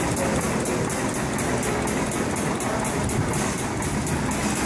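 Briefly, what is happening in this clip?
Large vertical single-cylinder stationary engine running.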